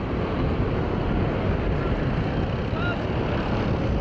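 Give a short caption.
A large forest fire burning: a steady, low rushing noise from the flames, with wind buffeting the microphone.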